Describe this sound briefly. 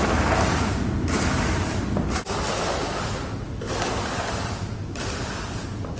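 Twig besom broom sweeping a floor.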